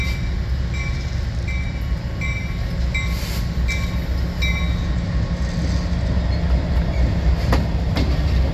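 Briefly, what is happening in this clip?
Norfolk Southern EMD GP60 diesel locomotive, a 16-cylinder two-stroke, approaching and drawing up close, its engine rumble growing steadily louder.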